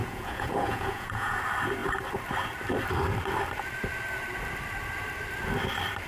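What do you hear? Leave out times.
Wind rushing over a handheld action camera's microphone in flight on a tandem paraglider, a steady, loud buffeting noise. Brief higher sounds poke through it now and then.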